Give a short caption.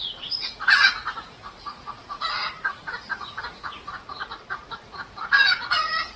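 Nightingales calling at the nest.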